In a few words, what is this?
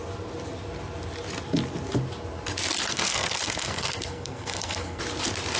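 paper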